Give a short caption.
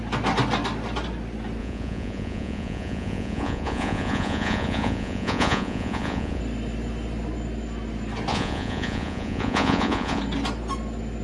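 Compact tracked excavator's diesel engine running steadily.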